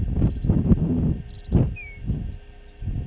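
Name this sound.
wind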